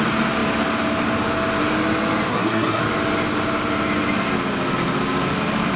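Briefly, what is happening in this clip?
Interior of a 1997 Nova Bus LFS city bus under way: the diesel engine and drivetrain drone steadily under road noise, the engine pitch climbing and dropping several times as the bus accelerates and shifts gears.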